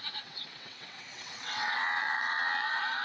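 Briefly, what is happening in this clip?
Recorded farm-animal calls, goats and sheep bleating and cattle mooing, played by the sound units in model railway livestock wagons.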